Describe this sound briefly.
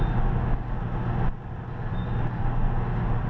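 Elevator car riding with its doors shut: a steady low hum under a rushing ride noise.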